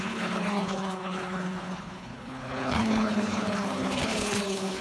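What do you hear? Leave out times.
BTCC touring cars' turbocharged 2.0-litre four-cylinder engines racing past at full throttle, several at once, their pitch climbing again and again as they accelerate and shift up through the gears.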